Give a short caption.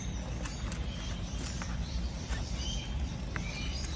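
Albino lovebird chicks giving short, scattered chirps, over a low steady rumble.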